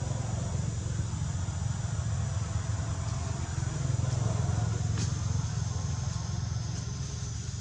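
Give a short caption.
Outdoor background noise.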